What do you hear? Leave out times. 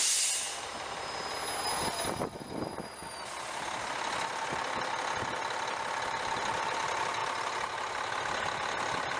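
Cummins ISM 10.8-litre inline-six turbo diesel in a semi truck, running steadily.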